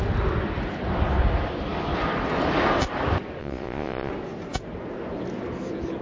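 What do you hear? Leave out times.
Jet noise from a Sukhoi Superjet 100's twin SaM146 turbofans during a low display pass.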